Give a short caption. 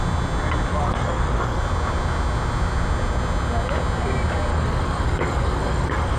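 Scattered distant voices of players calling across an open ball field over a steady background hiss, broken by a few sharp single knocks.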